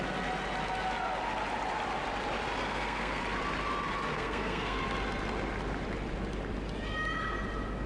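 Arena crowd cheering and applauding with scattered high-pitched shouts, gradually dying down; a brief high shout near the end.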